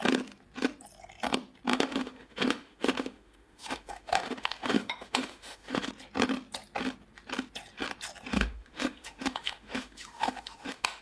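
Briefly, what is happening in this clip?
Ice cubes dusted with matcha powder being bitten and chewed, a long run of sharp, rapid crunches with only brief pauses.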